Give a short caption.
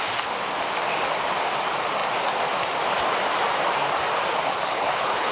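A steady rushing noise like rain or running water, with many small sharp clicks scattered through it.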